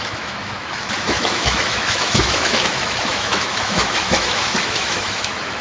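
Swimmer kicking face-down through pool water: a steady wash of churned water with a string of sharp splashes, heaviest around a second and a half to two and a half seconds in and again around four seconds.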